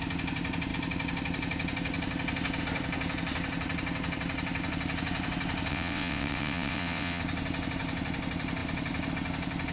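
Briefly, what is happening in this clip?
Small diesel engine of a Yanmar SV08 mini excavator running steadily while it digs and loads soil.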